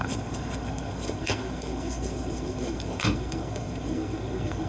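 A stack of baseball trading cards being flipped through by hand, one card at a time. Two sharp snaps as cards are flicked off the stack, almost two seconds apart, the second louder, with faint light ticks between.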